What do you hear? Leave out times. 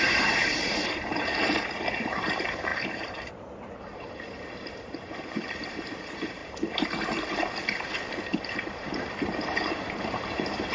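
Running water: a stream gurgling and trickling, with many small splashes.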